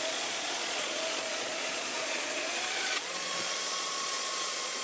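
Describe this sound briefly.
Brushless cordless electric chainsaw cutting through a wooden beam, its motor whining without a break.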